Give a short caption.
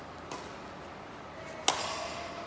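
Badminton rally.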